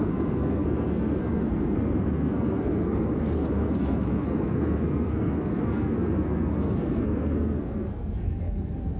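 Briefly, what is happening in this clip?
Jet airliner cabin noise: a steady rush of engine and air noise heard from inside the cabin.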